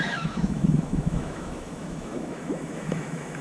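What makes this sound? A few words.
fishing reel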